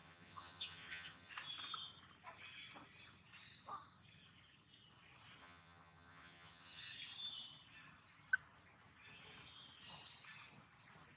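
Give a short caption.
Outdoor bird and insect chorus: many short, high chirps repeat over a steady high-pitched insect drone. A few soft knocks and rustles are scattered through it.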